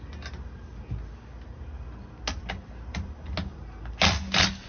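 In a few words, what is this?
impact wrench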